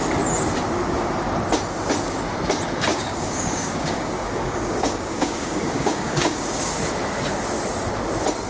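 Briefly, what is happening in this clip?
Network Rail's New Measurement Train, a yellow High Speed Train with Class 43 diesel power cars, running past close by.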